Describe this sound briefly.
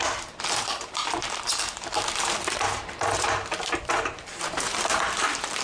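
Protective plastic film being peeled off an acrylic sheet, a continuous crackling and rustling.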